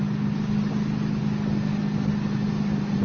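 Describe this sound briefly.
Tow boat's engine running steadily at towing speed.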